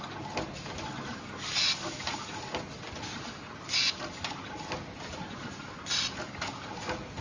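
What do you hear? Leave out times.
Automatic double-sided wire crimping machine running its cycle: a steady mechanical din.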